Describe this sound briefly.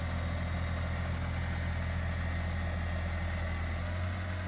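Balkancar 3.5-tonne diesel forklift engine running steadily, its note changing pitch a few times as the truck is driven and its forks are lifted.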